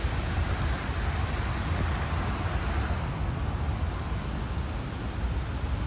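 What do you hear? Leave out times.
Steady chorus of summer insects, a continuous high-pitched drone, over a low rumble.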